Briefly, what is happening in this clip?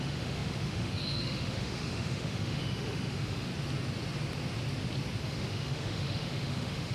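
Steady city ambience: the constant low rumble of distant street traffic.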